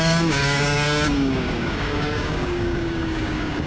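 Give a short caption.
A 2003 Aprilia MX125's single-cylinder two-stroke engine under riding load.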